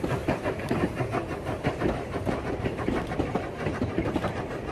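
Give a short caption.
Narrow-gauge steam tank locomotive starting away with its train.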